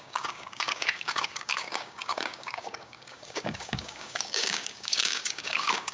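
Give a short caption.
A Doberman eating raw meat, organs and vegetables off a plate.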